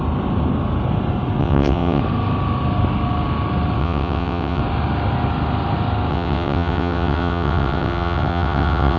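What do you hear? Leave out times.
Steady outdoor street background.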